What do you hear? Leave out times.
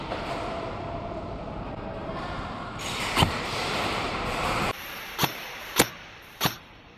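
Airsoft guns firing: scattered single shots and short rapid strings of several shots, each a sharp crack.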